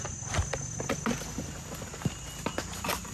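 A dodos, the chisel blade on a long pole used to harvest oil palm, jabbing at the stalk of a fruit bunch high in the palm. It makes a string of sharp, irregularly spaced knocks, and near the end there is a brief rustling burst.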